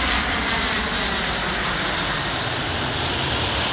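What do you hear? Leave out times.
Boeing C-17A Globemaster III's four Pratt & Whitney F117 turbofan engines passing low overhead on landing approach.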